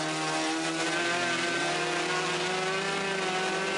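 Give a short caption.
Compact stock car's engine heard from inside the car during a race, pulling hard with a steadily rising pitch.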